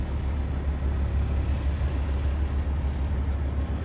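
Fire engine's diesel engine running with a steady low rumble, heard from inside the cab.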